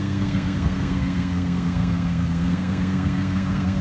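Snowmobile engine running steadily at an even pitch while towing an inflatable banana boat over snow.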